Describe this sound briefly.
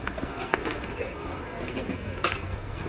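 Skateboard wheels rolling on a concrete path, a steady rumble with a few sharp clicks along the way.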